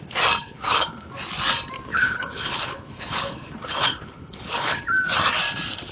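Close-up chewing of a crisp seared meat crust, crunching about twice a second.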